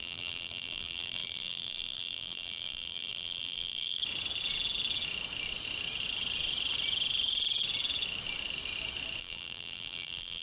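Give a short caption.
Night insects chirping steadily in repeated high bursts.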